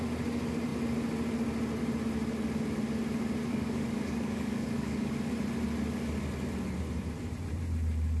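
Jeep Cherokee 4.0L inline-six running steadily at raised revs, held open by hand at the throttle, then dropping back to idle about six and a half seconds in. It is being run to burp air bubbles out of the freshly filled cooling system.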